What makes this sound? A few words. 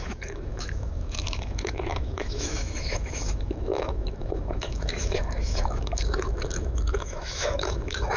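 chewing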